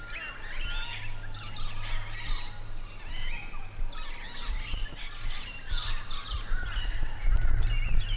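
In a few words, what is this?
birds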